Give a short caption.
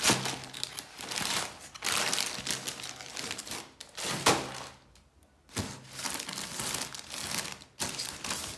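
Plastic packaging crinkling and rustling in irregular bursts as a parcel is opened and the zip-lock plastic bags of sandals inside are handled. Two brief knocks come first.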